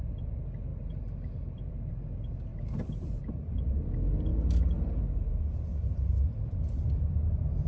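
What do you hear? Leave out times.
City street traffic: a steady low rumble of engines, with a city bus standing at the stop.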